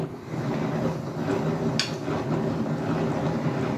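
Hand-cranked plastic yarn winder being turned steadily, its gearing running with an even mechanical sound as the yarn winds onto the spindle. One sharp click about halfway through.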